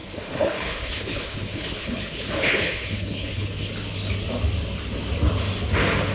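Water running steadily from a tap into a washbasin, starting about half a second in, with a few small knocks and handling sounds at the sink.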